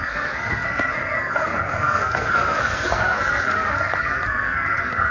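Many crows cawing at once, their calls overlapping into a steady, continuous din. A few faint clicks sound under it.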